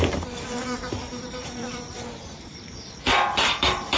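A fly buzzing close by, a faint steady hum in the quiet, then about three sharp knocks near the end, the first the loudest.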